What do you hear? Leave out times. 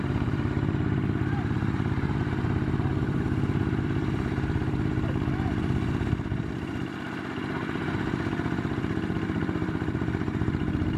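Two-wheel walking tractor's single-cylinder diesel engine running steadily under load as it drags a loaded trailer through paddy mud.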